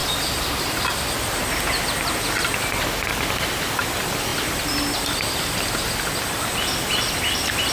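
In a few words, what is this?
animal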